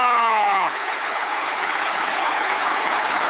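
Baseball stadium crowd cheering steadily after a home run. Over it, a TV commentator's long drawn-out shout falls slowly in pitch and ends about half a second in.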